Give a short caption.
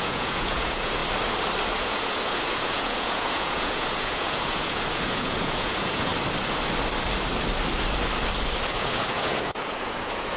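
Steady rush of water pouring down a wooden flume and spilling off the buckets of a wooden water wheel.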